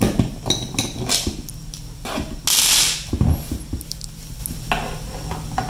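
Scattered small clicks and taps of a screwdriver backing T15 screws out of the plastic case of a Nonin 7500 pulse oximeter monitor, with a brief scrape about two and a half seconds in as the monitor is slid and turned on the stone countertop.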